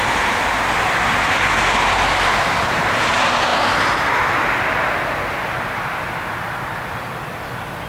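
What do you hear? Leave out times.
Road traffic driving past, its tyre and engine noise swelling and fading several times.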